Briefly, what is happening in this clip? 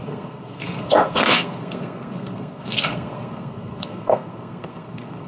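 Rustling and scraping as a bike saddle and its stretch-fabric cover are handled and tucked on a plastic bubble mailer, in a few short bursts.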